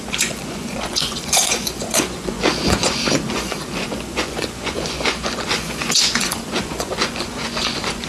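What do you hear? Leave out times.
Close-up chewing and wet mouth sounds from eating oven-grilled lobster tail, with a few sharp smacking clicks.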